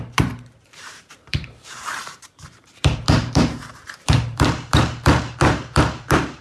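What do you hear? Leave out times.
Hammer driving a nail into a wooden block.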